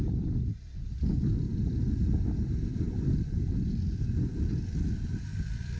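Land Rover Discovery Td5's five-cylinder turbodiesel engine working under load as the 4x4 climbs out of a ditch: a loud low rumble that drops off briefly about half a second in, then comes back.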